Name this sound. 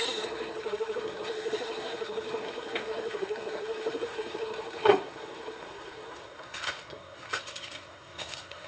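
wood lathe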